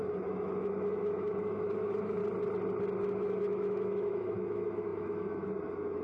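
Motorcycle engine running at a steady pace while the bike is ridden, picked up by a camera mounted on the motorcycle.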